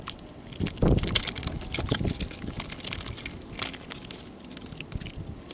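Cardboard being handled: faint crinkling rustles and light clicks, with a dull knock about half a second in.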